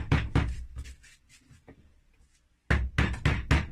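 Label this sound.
chisel and mallet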